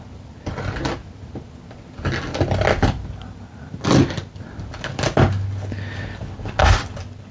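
A taped cardboard mailer being opened by hand: scattered short rustles and crinkles of packing tape and cardboard being picked at and pulled, with one sharper knock near the end.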